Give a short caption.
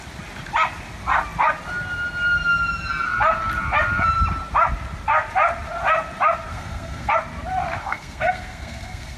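Rutting elk: bouts of short, sharp clacks and yips.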